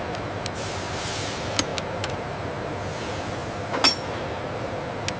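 Factory floor ambience: a steady machinery hum with scattered sharp metallic clicks and clinks, the loudest about two-thirds of the way in, and a swelling hiss of air near the end.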